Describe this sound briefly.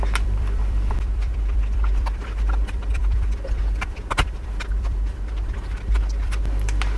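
Scattered small clicks and scrapes of plush fur being pried and peeled off a toy dog's plastic body with a thin metal tool, over a steady low hum.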